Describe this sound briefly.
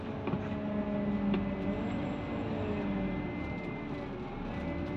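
Scania N230UD Omnidekka double-decker bus heard from inside while it drives: its five-cylinder diesel engine and automatic gearbox rise and fall in pitch again and again as the bus pulls away, changes gear and slows. A steady high whine sits over the engine and road noise.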